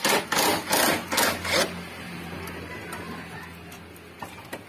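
Cordless impact wrench hammering in about five short, loud bursts within the first two seconds, as bolts are run in during engine installation; a steady low hum continues underneath afterwards.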